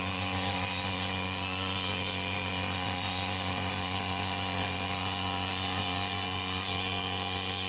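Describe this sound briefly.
Backpack brush cutter engine running steadily at high speed while cutting wet grass.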